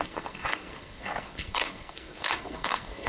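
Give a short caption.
Close-miked eating of pan-fried galbi and shrimp dumplings and spicy kimchi noodles: steady biting and chewing with many small wet mouth clicks.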